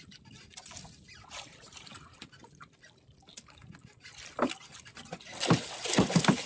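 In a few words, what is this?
fish splashing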